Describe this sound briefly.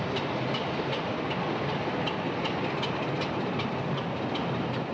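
Passenger train coaches rolling along the track, a steady rumble with wheels clicking over rail joints.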